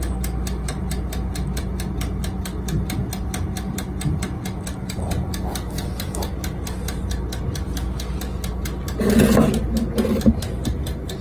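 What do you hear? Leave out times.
Two sharp knocks.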